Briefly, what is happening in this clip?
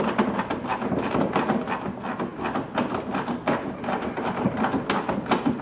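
Ratchet with a 10 mm socket clicking as a washer-bottle mounting bolt is backed out.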